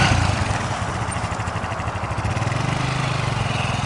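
Dirt bike engine running as the motorcycle pulls away, dropping in level about half a second in and then carrying on steadily, further off.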